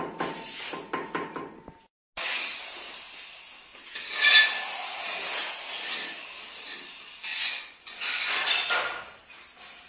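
Quick taps of a trowel on a ceramic wall tile being set in place. Then, after a short break, a steel trowel scraping and spreading cement mortar across the back of a tile in a few strokes.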